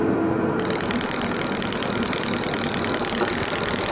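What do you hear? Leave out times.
Robotic toy fish's tiny motor and gear driving its tail fin, a fast ratcheting whir of clicks.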